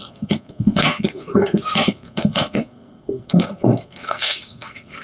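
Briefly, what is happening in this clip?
Hand balloon pump inflating a long blue modelling balloon in a run of irregular pumping strokes.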